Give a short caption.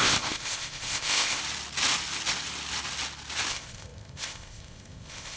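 Thin plastic carrier bag crinkling and rustling as leafy vegetables are pushed into it by hand.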